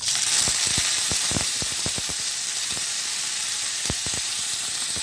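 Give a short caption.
Mustard seeds spluttering in hot oil in a small pan for a tempering, with a scatter of sharp pops and crackles.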